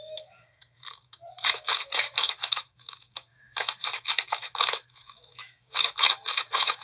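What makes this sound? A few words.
slime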